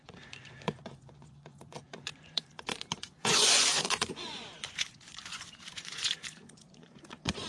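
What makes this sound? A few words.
tape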